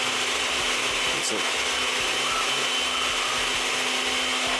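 Steady fan-like rushing noise with a low hum, from commercial kitchen equipment.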